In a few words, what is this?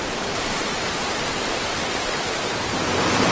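waterfall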